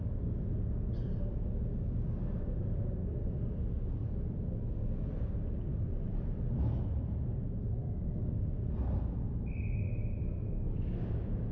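Ice hockey rink noise: a steady low rumble with a few short scrapes, and one steady whistle blast, likely the referee's, about nine and a half seconds in, lasting just over a second.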